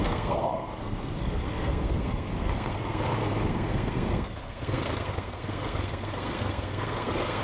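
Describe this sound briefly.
Motorcycle engine running under load as the bike climbs a rocky dirt trail, with a continuous rushing noise.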